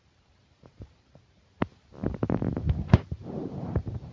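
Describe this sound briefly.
Handling noise from fingers touching and moving newborn kittens on a cloth: scattered soft clicks and thumps.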